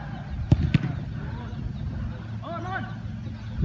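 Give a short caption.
Footballs kicked and blocked on a grass training pitch: sharp thuds a few at a time.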